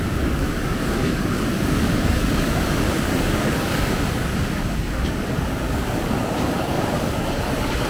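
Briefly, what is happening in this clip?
Pacific surf washing onto a sandy beach.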